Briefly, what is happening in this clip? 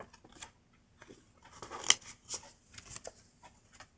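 Small paper pocket timetable cards being handled and shuffled between fingers, with faint rustles and clicks in several short bursts.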